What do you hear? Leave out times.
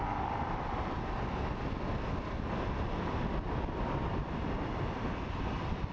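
Freshly rebuilt 3-litre Colombo V12 of a 1962 Ferrari 250 GT/E running under way, heard close up over the open engine bay.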